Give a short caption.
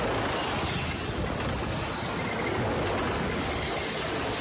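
Loud steady mechanical noise of a column of tanks on the move, their engines and tracks mixed with the road and wind noise of a car driving past them. Faint high whines come and go over it.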